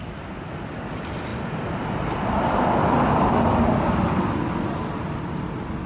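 A road vehicle passing by, its noise swelling to a peak in the middle and then fading away.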